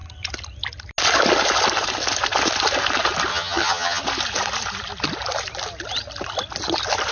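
Hooked fish thrashing at the water's surface: loud, continuous splashing that starts suddenly about a second in and slowly dies down near the end.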